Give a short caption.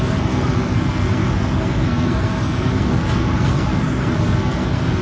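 Steady low rumble with a constant hum that does not change, of the kind made by an idling engine or other running machinery.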